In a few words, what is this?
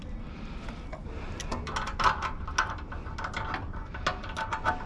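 ratchet wrench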